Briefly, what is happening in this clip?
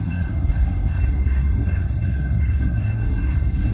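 A diesel freight train passing close by, led by a Norfolk Southern SD70ACe and a BNSF ES44C4.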